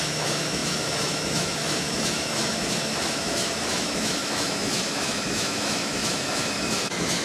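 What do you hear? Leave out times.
Yarn winding and twisting machines running: a steady mechanical hum and hiss.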